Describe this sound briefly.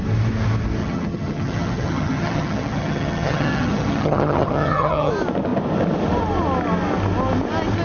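Loud, steady rush of water from the Fountains of Bellagio's jets spraying up and falling back into the lake, with wind buffeting the microphone. Onlookers' voices chatter over it.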